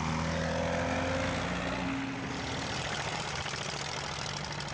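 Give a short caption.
Vintage farm tractor engines running hard as old tractors race past on a dirt track.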